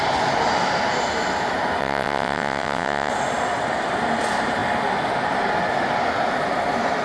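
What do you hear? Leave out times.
Radio-controlled model semi trucks running across a carpeted hall floor: a steady vehicle-like drone and hum mixed with the hall's background din, even in level throughout.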